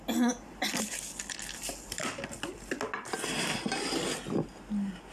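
Knife and fork clinking and scraping against a plate, with dishes being handled on the table; about three seconds in comes a longer scraping rustle of just over a second as the dishes are moved.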